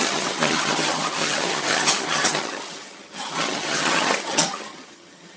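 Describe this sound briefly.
A Staffordshire bull terrier puppy's claws scrabble and scrape at the slick nylon cover of a bean bag in a busy run of quick scratches and rustling.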